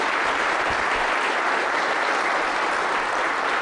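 Audience applauding steadily in a lecture hall at the end of a talk.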